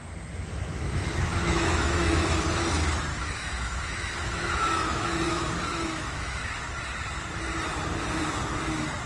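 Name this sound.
train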